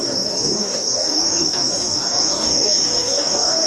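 Steady, unbroken high-pitched drone of insects, with faint voices murmuring in the background.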